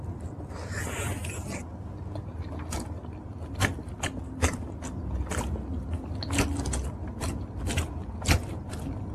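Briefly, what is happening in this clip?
A person chewing and biting into a chicken wing: many short, sharp crunching and wet mouth clicks at an uneven pace.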